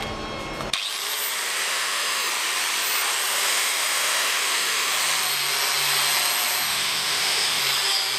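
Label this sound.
angle grinder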